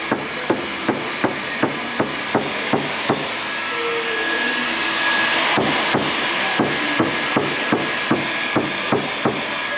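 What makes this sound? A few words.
hammer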